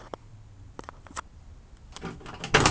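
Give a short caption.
A string of irregular sharp clicks and taps.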